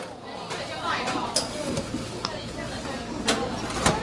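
A metal baking tray is slid onto the rack of a stainless-steel deck oven with a few sharp metallic clinks and knocks. The oven door shuts with a louder bang near the end.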